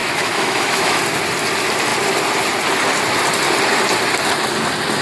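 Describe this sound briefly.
Rain falling steadily during a thunderstorm.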